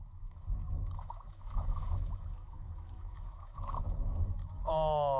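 Low rumbling outdoor noise with faint water sounds and a few light clicks, then, near the end, a man exclaims a long 'Oh!' that falls in pitch.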